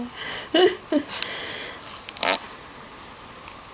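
Brief vocal sounds close to the microphone: a hummed note trailing off just after the start, then a few short breathy noises and one last short sound about two and a half seconds in.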